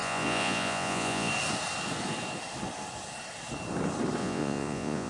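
Twin rear-mounted turbofan engines of a Bombardier CRJ900 regional jet running at taxi power: a steady rumble with a thin high whine that fades out about halfway through.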